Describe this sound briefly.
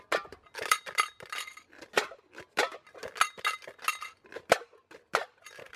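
Two homemade tin-can shakers, one filled with small pebbles and one holding a single big rock, shaken together.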